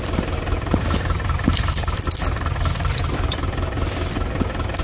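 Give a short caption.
Tractor engine idling steadily.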